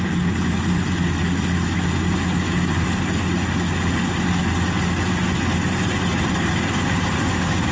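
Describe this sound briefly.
Kubota DC-105X combine harvester's diesel engine running steadily under load as the machine cuts and threshes rice, a deep continuous hum.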